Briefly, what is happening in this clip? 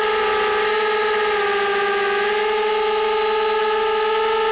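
Brushless motors and propellers of a QAV250 quadcopter whining, heard from the camera on the quadcopter itself.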